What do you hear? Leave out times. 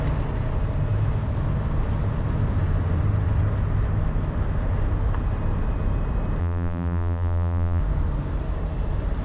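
Steady outdoor background noise with a strong low rumble and a hiss.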